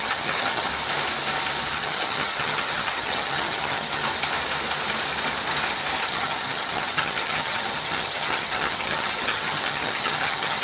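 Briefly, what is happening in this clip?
A 24-spindle high-speed steel-wire braiding machine running at speed, its spindle carriers travelling around the deck with a steady, dense clatter.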